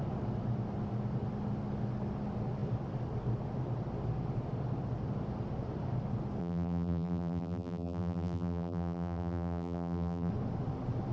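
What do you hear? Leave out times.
MTR Island Line electric train (M-train) pulling out of the underground platform: a steady rumble and hum.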